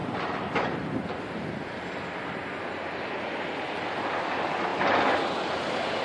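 Wind on the microphone over distant excavators demolishing a brick works, heard as a steady noise. There is a light knock just under a second in and a louder demolition clank about five seconds in.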